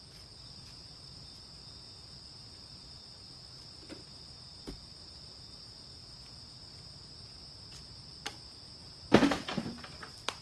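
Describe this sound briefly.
Steady high-pitched drone of insects in the forest, with a few scattered knocks and rustles.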